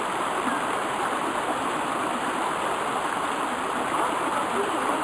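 Steady rush of the Dzhur-Dzhur waterfall's stream pouring over rock ledges into shallow pools.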